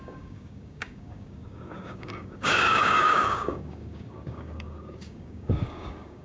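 A man's loud, breathy exhale, about a second long and fading out, with scattered light knocks and a low thump of footsteps on stairs.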